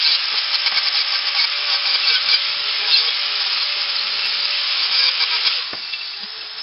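Angle grinder cutting steel square tubing: a steady high whine over a grinding hiss. About six seconds in it drops quieter and lower in pitch.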